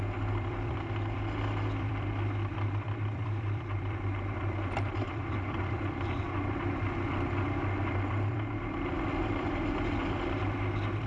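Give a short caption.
ATV engine running steadily under way on a paved road, its low note shifting slightly a few times as the speed changes.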